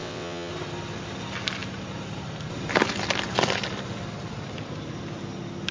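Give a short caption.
A car tyre rolling slowly over vegetables on concrete and crushing them, among them a green bell pepper and a cucumber: a series of crunches and sharp cracks.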